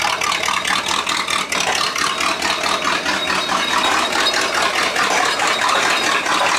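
Chevrolet El Camino engine running roughly at idle, with a rapid even firing pulse and a rattle. The rough running is the sign of ignition timing that is off, as the owner judges it.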